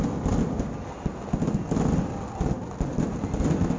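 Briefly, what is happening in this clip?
Kerala temple fireworks (vedikattu) going off in a dense, unbroken barrage. The bangs come so fast they merge into one continuous rumble and crackle.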